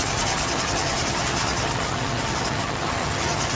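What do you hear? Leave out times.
Graphite pencil scribbling on paper, a faint steady rubbing as it shades over a printed image to lay down graphite for a transfer.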